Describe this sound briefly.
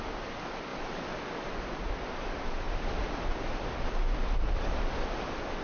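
Choppy sea surf washing and breaking against a pier wall, with wind buffeting the microphone.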